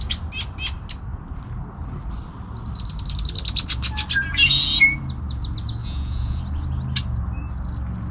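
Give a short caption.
Red-winged blackbirds singing and calling.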